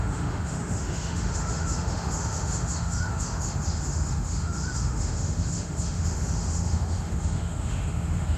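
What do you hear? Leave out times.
Outdoor evening ambience: birds give short calls now and then over a dense, fast-pulsing chirr of insects, with a low steady rumble underneath.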